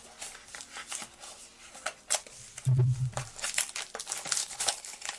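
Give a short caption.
Cardboard retail box and its packaging being opened and handled: crinkling, rustling and small clicks.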